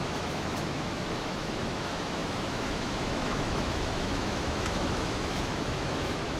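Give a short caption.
Steady rushing noise of wind and sea surf along a rocky coast, with a flickering low rumble of wind on the microphone.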